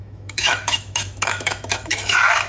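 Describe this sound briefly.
A metal ladle scraping and clinking against a stone mortar while pounded chili paste is scooped out, in about four short bursts.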